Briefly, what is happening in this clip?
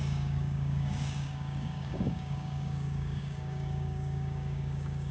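Steady low mechanical hum of a running motor or engine.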